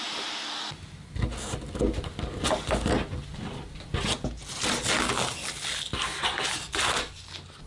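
Shop vacuum hose sucking up routing dust, cutting off about half a second in. Then irregular sharp clicks, knocks and tearing sounds as a plastic router template and masking tape are handled and pulled from a foam board.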